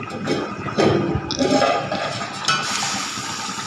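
A steel lid knocks and clinks against a clay cooking pot as it is lifted off with a cloth, followed by a steady hiss from the uncovered curry simmering over the gas flame from about three seconds in.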